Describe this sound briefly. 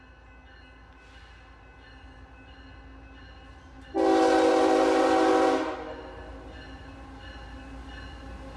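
Nathan K5HL five-chime air horn on a Canadian Pacific GE ES44AC locomotive sounding the grade-crossing pattern.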